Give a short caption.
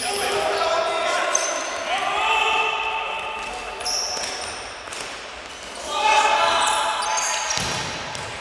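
Indoor futsal in a large, echoing sports hall: sneakers squeaking on the court floor and the ball being kicked.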